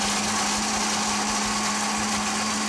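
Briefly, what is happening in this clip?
Countertop blender chopping whole hazelnuts.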